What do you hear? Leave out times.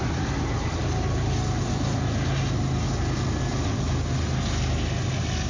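A consist of BNSF diesel-electric freight locomotives passing close by, their engines working under load to pull the train up a grade. The sound is a loud, steady, deep drone that holds at the same level throughout.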